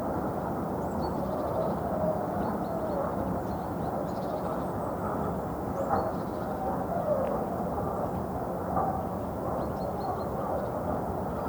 Horní Jiřetín, Czech Republic - Distant mine, pervasive sounds, astonishing view
This is one of the most spectacular views in existence. You stand in amongst trees and autumn colours; there are churring tits and woodpeckers. Immediately below is the historic, but run down, Castle Jeziri looking beautiful with yellow stone and dark red tiles, which in turn overlooks the broad North Bohemian plane stretching to green volcanic peaks in the far distance. The plane itself is surreal. The view is dominated by a vast open cast mine where deep pits expose brown coal seams and huge machines squeal and groan as they tear into the earth. Conveyor belt systems roar constantly carrying coal, soil and rocks kilometers across the mines to distant destinations. Elsewhere power stations with smoking, red-banded chimneys dot the landscape and the Unipetrol chemical works at Litvinov with many miles of pipes, cooling towers, storage tanks and flares gleams. The sound is constant, night and day, decade after decade.